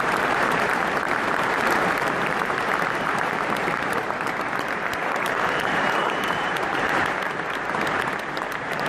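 Large stadium crowd clapping and cheering, a dense steady wash of applause.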